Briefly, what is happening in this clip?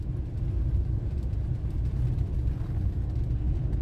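Campervan being driven, heard from inside the cab.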